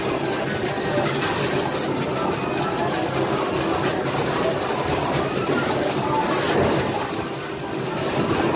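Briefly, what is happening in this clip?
Coin pusher arcade machine running.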